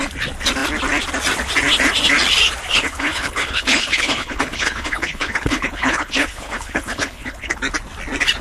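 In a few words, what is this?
duck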